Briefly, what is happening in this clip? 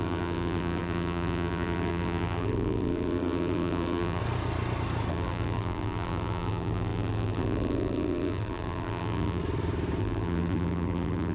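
Single-cylinder off-road engine, dirt bike or quad, running steadily at low to moderate revs.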